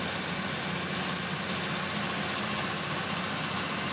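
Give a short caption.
Diesel engine of a Caterpillar crawler bulldozer running steadily while spreading drainage gravel.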